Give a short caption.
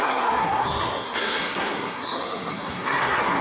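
Squash rally.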